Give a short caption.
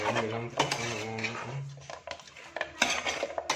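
A metal ladle stirring chicken feet in a stainless steel pot, clinking and scraping against the pot's side several times.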